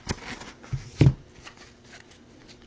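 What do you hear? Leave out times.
Trading cards in hard plastic holders clicking and tapping against each other and the box as they are picked up and sorted by hand. There are several separate taps.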